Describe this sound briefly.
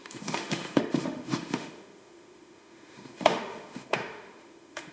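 Multimeter test probes and their leads being handled and pushed against a wall receptacle.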